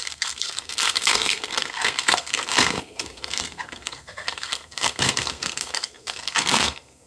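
A Pokémon booster pack's foil wrapper being torn open and crinkled in the hands: a run of irregular crackles and rips, loudest about two and a half seconds in and again near the end, where it stops.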